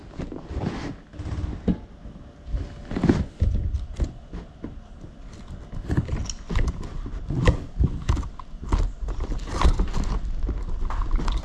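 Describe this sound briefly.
Irregular knocks and dull thuds on a wooden floor, picked up by the crashed drone's camera lying on it.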